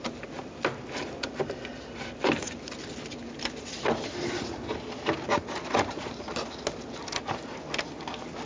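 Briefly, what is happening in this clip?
Irregular light clicks, knocks and rattles of a plastic radiator cooling fan shroud being worked loose from its clips and slid upward by hand.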